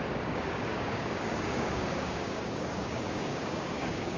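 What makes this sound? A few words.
ocean waves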